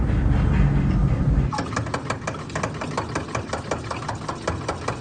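Motive brake pressure bleeder being pumped up by hand to pressurise the brake system: a fast, even run of clicks, about six a second, starting after a low rumble in the first second and a half.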